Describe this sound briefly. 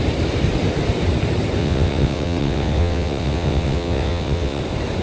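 Steady wind buffeting the microphone over the wash of ocean surf breaking on the beach.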